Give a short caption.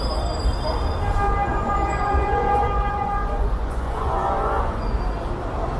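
Street traffic on a busy city avenue: a steady low rumble.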